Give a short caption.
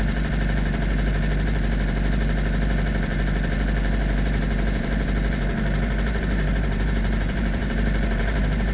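Wood-Mizer portable bandsaw mill's engine running at a steady speed, a loud, even machine drone with no change in pitch.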